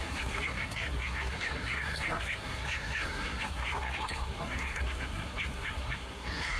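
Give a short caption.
Ducks quacking and chattering in a continual, irregular stream of short calls, with other birds calling among them, over a steady low rumble.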